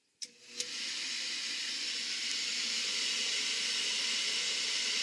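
Oil furnace burner switched on with a click; its motor spins up within half a second and runs steadily with a loud rushing hiss, driving the fuel pump as it bleeds fuel and air out of the line into a bottle.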